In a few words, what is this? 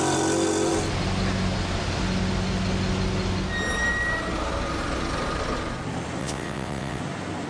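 car engine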